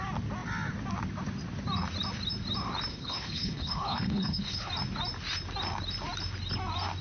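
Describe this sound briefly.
Birds calling in open farmland.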